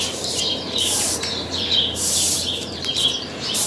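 Small birds chirping repeatedly in the background, with a couple of soft rustles of paper cards being moved on a cloth-covered table.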